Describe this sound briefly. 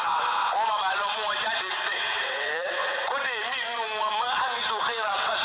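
A voice talking steadily, with a thin, radio-like sound.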